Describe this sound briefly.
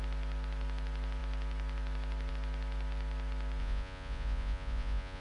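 Steady electrical mains hum with many overtones and a light static hiss, the noise of a CCTV recording's audio line with no other sound picked up.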